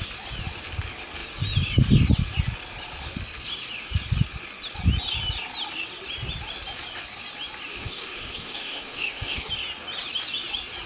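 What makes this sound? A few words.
cricket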